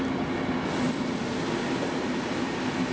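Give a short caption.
SBB passenger coaches rolling past a station platform.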